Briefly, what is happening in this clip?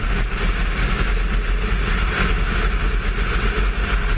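Wind buffeting the microphone of a motorcycle onboard camera, over a Kawasaki Versys 650's parallel-twin engine running at a steady road speed. The rumble and rush stay level throughout, with no gear changes or sharp revving standing out.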